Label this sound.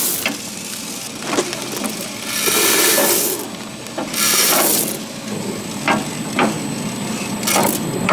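coffee roaster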